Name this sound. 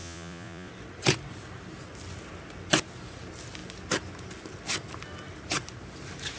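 slime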